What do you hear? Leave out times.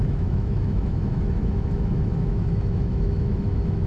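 Airbus A320 cabin noise from a seat over the wing while the airliner rolls on the ground after landing: a steady engine rumble with a steady hum above it.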